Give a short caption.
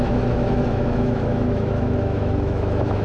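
Off-road vehicle engine running steadily as it drives along a dirt trail.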